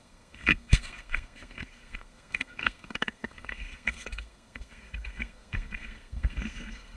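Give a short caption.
Handling noise of a GoPro camera: irregular knocks, clicks and rubbing as it is moved about and pressed against a metal mesh fence, with a low rumble under it.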